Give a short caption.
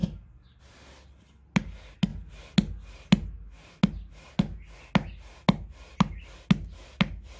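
Hand-held round clay anvil knocking against the inside of an unfired clay cooking pot dusted with sand, beating and shaping its wall.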